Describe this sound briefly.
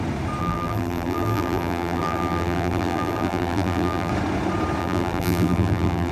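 A fire engine's backup alarm beeps repeatedly over its diesel engine running as the truck reverses.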